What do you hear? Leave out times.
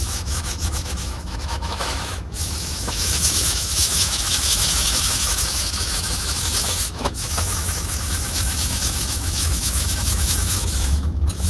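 Hand-held applicator pad rubbing finish across a white oak tabletop in long back-and-forth strokes: a steady rough rubbing hiss that breaks off briefly a few times between strokes.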